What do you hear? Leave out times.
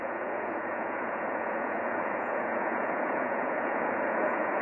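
Shortwave receiver hiss on the 15-metre amateur band in upper sideband: an even band noise limited to the narrow sideband audio passband, heard between transmissions. It grows slowly louder as the receiver's slow AGC lets the gain back up after the last signal.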